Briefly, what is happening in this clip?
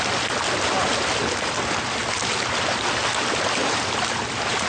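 Harbour water ambience: a steady wash of water with scattered small clicks and splashes, over a faint steady low hum.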